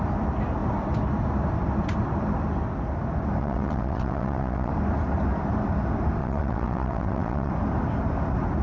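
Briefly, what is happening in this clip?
Airbus A330-300 cabin noise in flight: a steady, even roar of engines and airflow.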